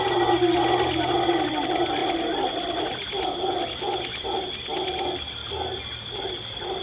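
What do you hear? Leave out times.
Insects trill steadily at a high pitch under a low, rapidly pulsing animal call that comes in two long bouts.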